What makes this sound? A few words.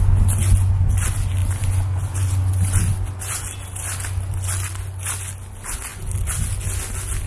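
wind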